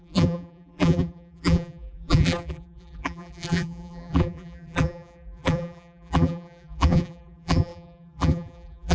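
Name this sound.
hammer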